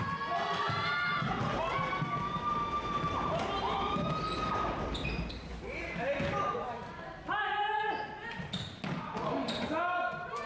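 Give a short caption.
Basketball bouncing on the court floor during live play, with players and onlookers shouting and calling out.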